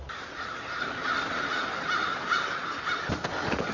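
Crows cawing, a dense chorus of calls that starts a moment in, with a few short knocks near the end.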